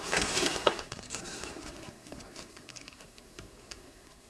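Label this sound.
paper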